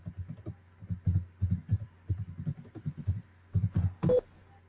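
Computer keyboard being typed on: an uneven run of key clicks, a few a second, with two louder strokes near the end. A steady low electrical hum runs underneath.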